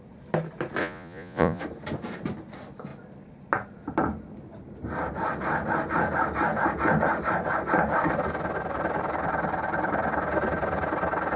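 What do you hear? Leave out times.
A few clicks and knocks as the chisel in its wheeled honing guide is set on the wetted plate.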